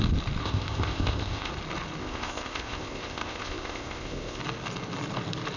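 E-bike rolling along a gravel drive: a steady crunch of tyres on gravel, with scattered small clicks. A low buffeting of wind on the microphone in the first half-second.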